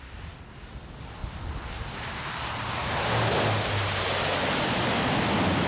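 An HC-130J's four turboprop engines and propellers running loud as it touches down on a dirt strip and rolls out, with a low steady drone under a rushing roar. It grows louder from about two and a half seconds in as the aircraft passes close, then cuts off abruptly.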